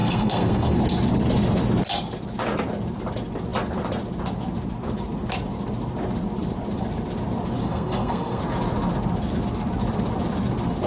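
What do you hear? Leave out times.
Scattered clicks and light knocks of a screwdriver and plastic parts as wires are disconnected from an air compressor's pressure-switch box.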